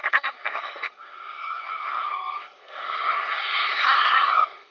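Griffon vulture (Gyps fulvus) calling with harsh, rasping calls: a quick rattling run, then a longer drawn-out harsh call that breaks off about four and a half seconds in, and another rattling run starting near the end.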